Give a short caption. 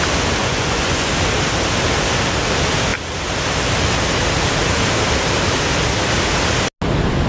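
Rain-swollen creek pouring over a waterfall and churning in the pool below: a loud, steady rush of water.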